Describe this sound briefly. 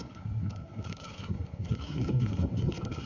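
Wind buffeting the microphone while riding an electric bike at about 13 mph.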